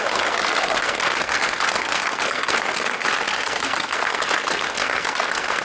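Crowd applauding, many hands clapping together at an even level throughout, with a last cheer fading in the first second.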